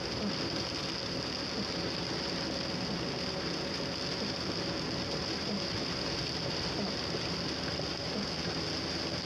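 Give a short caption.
Heavy rain hitting a moving car's windshield and body, mixed with steady engine and wet-road tyre noise, heard from inside the cabin. The noise is constant hiss throughout.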